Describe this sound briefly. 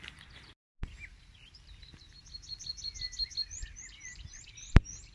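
Songbirds singing outdoors.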